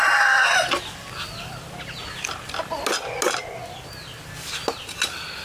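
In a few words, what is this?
rooster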